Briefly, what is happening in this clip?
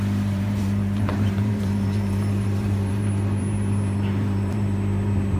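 Steady low electrical hum from the hall's sound system, with a few faint knocks.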